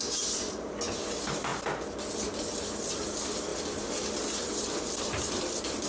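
A utensil stirring cake batter in a stainless steel mixing bowl, with irregular scraping and clinking of metal against the bowl's sides.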